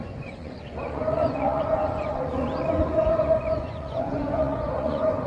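A distant siren sounding a long steady wail that swells up about half a second in and again near the end, with small birds chirping.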